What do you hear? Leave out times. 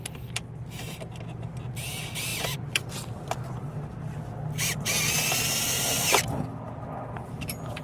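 Hand nut driver tightening a bolt through a steel L bracket.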